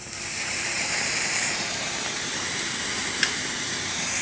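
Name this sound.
sparkler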